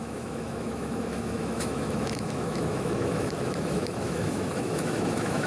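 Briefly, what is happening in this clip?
Series III Land Rover heard from inside the cab, its engine and drivetrain running as it wades through a half-metre-deep flooded ford, with water washing and spraying around the vehicle.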